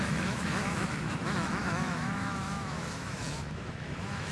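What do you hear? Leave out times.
A pack of motocross bikes racing past, many engines revving up and down together.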